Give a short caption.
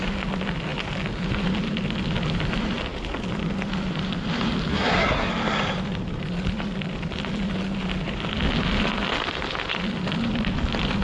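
Bicycle tyres rolling over a dirt and grass trail: a steady crackling crunch of grit under the tyres with a low wavering hum beneath, and a few sharp knocks as the bike hits bumps.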